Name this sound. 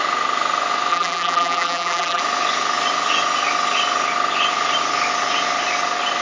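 ambience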